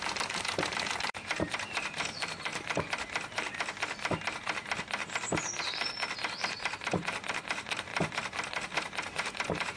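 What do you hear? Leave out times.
Wilesco D20 toy steam engine running fast, its exhaust beating in a rapid, even clatter.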